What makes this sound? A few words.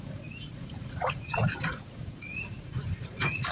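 splashing fish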